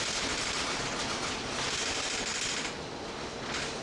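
Rattling inside a Gillig Phantom transit bus as it rides: a burst of rapid clattering about a second long at the start, another in the middle and a shorter one near the end, over the steady noise of the running bus and its HVAC fans.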